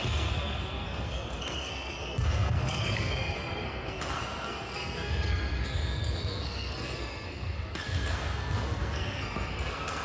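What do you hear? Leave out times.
Badminton play on court mats: sharp cracks of rackets striking the shuttlecock, shoes squeaking in short high chirps, and thuds of footwork, with several courts going at once.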